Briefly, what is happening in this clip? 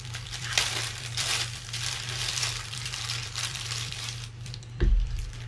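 Rustling and crinkling of someone rummaging for a tool.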